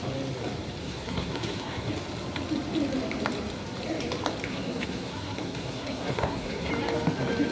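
Background ambience of a busy indoor public space: faint, indistinct voices with scattered small clicks and knocks. A steady tone sets in near the end.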